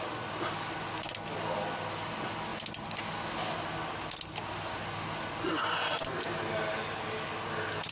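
A ratchet and socket on the crankshaft pulley bolt of a Hyundai 2.7L V6, turning the engine over by hand to check the timing marks after a timing belt replacement. Short bursts of sharp metallic clicks come about every one and a half seconds as the handle is swung back between pulls.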